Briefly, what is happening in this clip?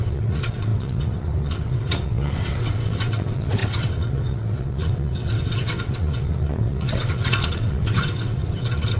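Irregular light metallic clicks and scrapes of a Subaru Impreza's engine-oil dipstick being worked into its tube, as it is fiddled to get it aligned. A steady low hum runs underneath.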